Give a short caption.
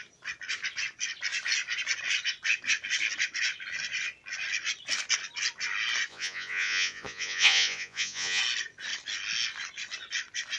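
Domestic ducks quacking in a group.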